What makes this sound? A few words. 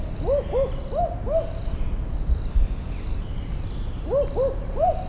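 owl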